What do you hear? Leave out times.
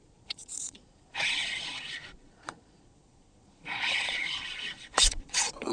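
Close breaths and handling noise from a spinning rod and reel: a few short hissing breaths.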